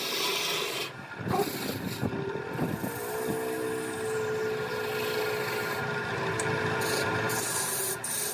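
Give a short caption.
Wood-turning tool cutting into a wooden blank spinning on a lathe: a rough scraping hiss as shavings peel off, broken by brief gaps when the tool lifts.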